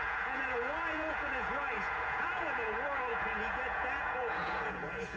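Football game broadcast audio: a commentator talking over steady stadium crowd noise.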